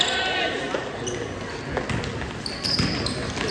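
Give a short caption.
Basketball bouncing on a hardwood gym floor during a game, with scattered voices of players and onlookers echoing in the gym.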